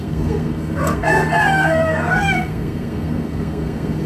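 A rooster crowing once, a single call of about a second and a half starting about a second in, over a steady low hum.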